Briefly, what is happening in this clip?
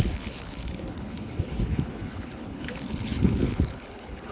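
A light spinning reel working as a hooked peacock bass is played.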